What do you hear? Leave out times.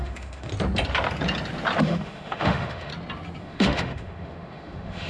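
Plastic leaf blower knocking and clattering against a metal trailer rack as it is lifted and set into place, a handful of sharp knocks at uneven intervals.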